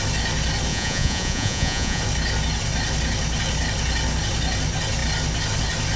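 Pontiac 389 V8 with a four-barrel carburettor idling steadily on its own, early in its warm-up after a cold start.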